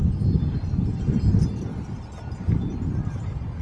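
Metal wind chimes hanging in a tree, tinkling faintly over a low rumble of wind on the microphone.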